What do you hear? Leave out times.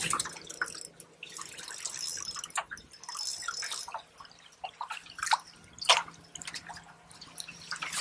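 Small splashes and drips of water at the surface beside a boat as a hooked fish is drawn in.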